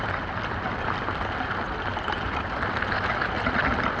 contact mics on ant mound in Estonia
17 June, ~02:00